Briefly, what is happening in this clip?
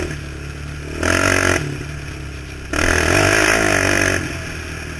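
ATV engine running while riding a rough dirt trail, its pitch rising and falling with the throttle.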